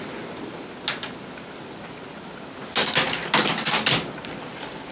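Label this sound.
ball track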